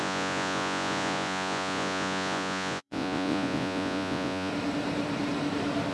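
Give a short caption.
Textile mill machinery running: a loud, steady mechanical noise of spinning frames with a low hum. It is broken by three abrupt cuts, and after the last one a steadier low tone comes in.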